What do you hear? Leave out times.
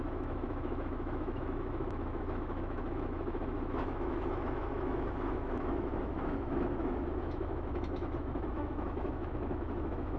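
Steady machinery rumble at a hose-reel irrigator, with a few faint clicks.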